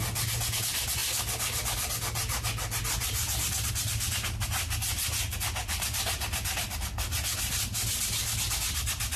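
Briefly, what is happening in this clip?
New Land Rover Defender handbrake shoe linings being roughed up by hand with 150-grit abrasive cloth: fast back-and-forth rubbing strokes that pause briefly a few times, ending in a few slower single strokes. The scuffing is done so the new shoes bed in and grip.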